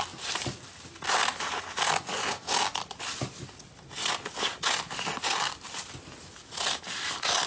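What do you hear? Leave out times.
Scissors cutting fringe strips into folded layers of tissue paper.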